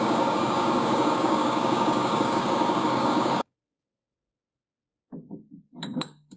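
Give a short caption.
Vertical milling machine running, its cutter machining into a round metal disc clamped to the table.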